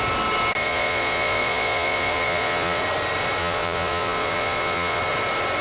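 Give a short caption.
AW159 Wildcat helicopter flying low past.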